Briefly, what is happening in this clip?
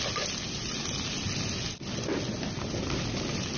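Chopped onions sizzling steadily in hot oil in a pot.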